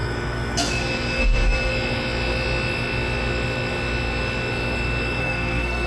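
Steady low electrical hum of room tone. A sharp click comes just under a second in, and a brief low thump about half a second later. After the click a faint, steady high-pitched tone runs on.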